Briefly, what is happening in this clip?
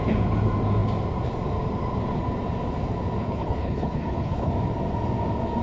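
Kawasaki Heavy Industries C151 metro train with GTO-VVVF traction, running at speed, heard from inside the car: a steady rumble of wheels on rail with a steady motor whine above it, and no flat-wheel thumping.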